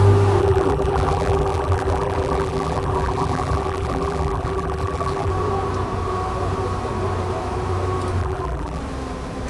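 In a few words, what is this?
boat engine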